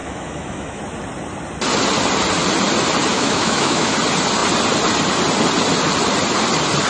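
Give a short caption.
Steady rushing of a shallow stream flowing over rocks, an even hiss of water that jumps abruptly up and down in level several times where the footage cuts between shots.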